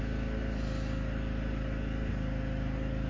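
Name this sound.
background hum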